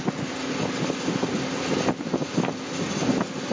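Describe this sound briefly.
John Deere 2030 tractor engine running at a steady pace while towing a trailer, with wind buffeting the microphone. Voices ride on top.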